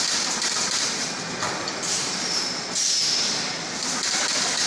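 Amorphous core cutting machine running its automatic cycle: clusters of sharp metallic clicks and ticks at the start and again near the end, with a loud burst of hissing about three seconds in. The pattern repeats every few seconds.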